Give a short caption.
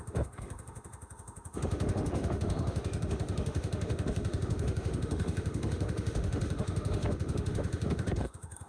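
An outrigger boat's engine runs steadily while the boat is under way.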